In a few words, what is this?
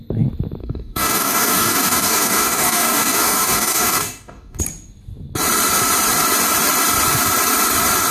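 overlock machine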